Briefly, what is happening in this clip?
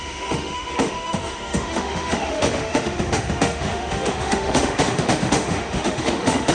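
A New York City Subway 7 train of R188 cars passes on the elevated steel structure.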